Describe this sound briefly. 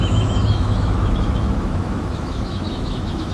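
Birds chirping and twittering on and off over a steady low background noise.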